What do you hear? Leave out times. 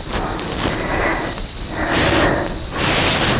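A person breathing hard while holding and bouncing in a deep squat.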